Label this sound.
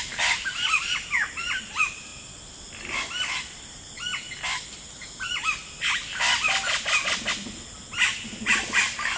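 birds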